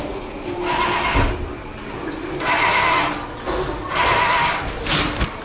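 Automatic paper towel dispenser's motor whirring in repeated short spurts, each under a second, as it feeds out lengths of paper towel, four or five times in a row.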